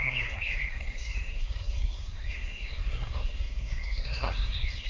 Königsheide, Berlin - forest ambience at the pond
6:00 drone, cars, s-bahn trains, frogs, more birds, some bathing
Deutschland, 23 May 2020